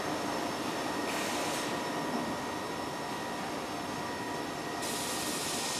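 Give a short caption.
Industrial wide-format inkjet printer running: a steady whir of fans and drives with a constant high tone.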